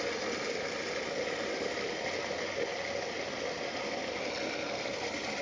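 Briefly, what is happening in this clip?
Water from a garden hose pouring steadily into a container, a continuous rushing fill.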